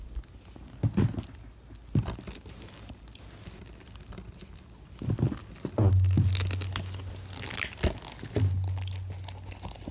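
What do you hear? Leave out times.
Plastic shrink-wrap being torn and crinkled off a DVD case, with a few handling knocks.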